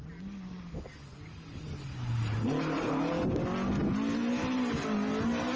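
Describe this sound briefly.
Rally cars driven flat out on a stage, engines revving high and falling away through gear changes and braking. Several short passes follow one another, each starting or cutting off abruptly.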